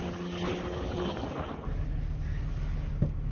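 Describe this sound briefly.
A Nissan 350GT's 3.5-litre V6 passing on a wet road. The engine note and tyre hiss build up and peak.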